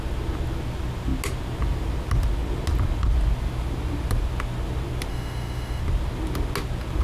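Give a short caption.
Scattered sharp, irregularly spaced clicks of a thin lock pick working the pins of a Vachette VIP pin-tumbler lock.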